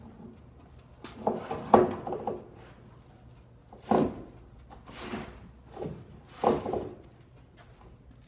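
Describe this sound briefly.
Knocks and scrapes from a large bent PVC pipe and the heating tool's cord being handled on a wooden workbench. The sounds come in about five separate short bursts with quiet gaps between them.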